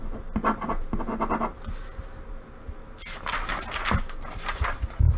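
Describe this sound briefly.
Pen writing on a sheet of paper.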